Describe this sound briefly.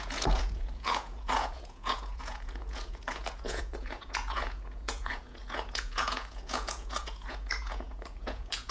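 Close-up crunching and chewing of crispy deep-fried pork knuckle skin: irregular sharp bites and crunches with wet chewing in between.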